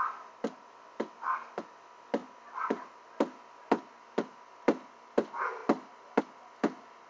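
Bare fists striking a towel-covered block over and over, about two sharp knocks a second: knuckle-conditioning punches.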